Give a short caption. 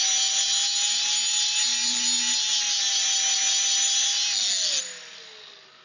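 Angle grinder with an abrasive disc grinding the face of a round steel plate, a steady grinding noise over the motor's whine.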